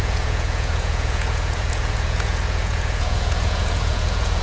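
Diesel engine idling with a steady low rumble and fine even pulsing, under a faint even hiss.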